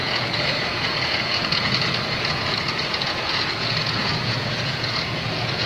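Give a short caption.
HO scale model freight cars rolling past on the track behind a Life-Like 0-4-0 saddle tank switcher at low throttle: a steady rolling noise of small wheels on rails, with a few scattered clicks.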